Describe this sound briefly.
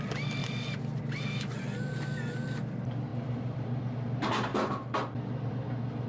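Snack vending machine running with a steady low hum.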